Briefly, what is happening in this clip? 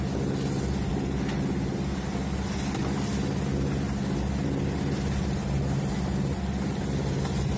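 A sailing yacht's inboard engine running steadily under way, a low even drone with a constant pitch.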